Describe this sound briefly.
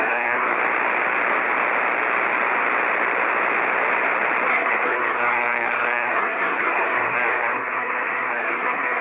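CB radio tuned to lower sideband putting out steady, band-limited static hiss through its speaker.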